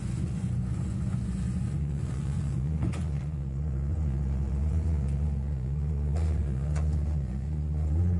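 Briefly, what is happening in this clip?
Engine of a lifted Jeep Cherokee pulling at low revs as it crawls up a rock ledge.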